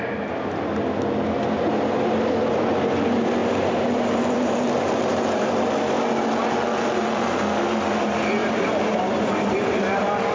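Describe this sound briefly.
Several slingshot race car engines running hard as the small cars lap a dirt oval. Their pitches rise and fall as they accelerate and pass.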